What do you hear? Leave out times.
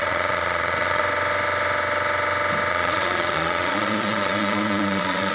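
Air-powered orbital sander running against body filler on a truck's sheet-metal side panel.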